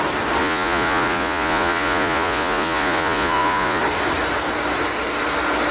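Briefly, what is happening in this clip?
Large slow-speed two-stroke MAN B&W marine diesel engine running steadily, a dense, even machinery din in the engine room.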